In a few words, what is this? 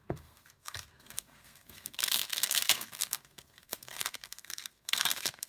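card pack wrapper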